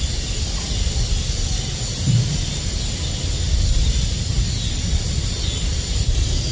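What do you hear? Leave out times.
Summer-night insect chorus, mainly crickets, a steady high-pitched trilling over a low rumble.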